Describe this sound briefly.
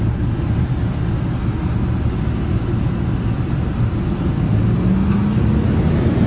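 Transit bus engine and road noise heard from inside the passenger cabin.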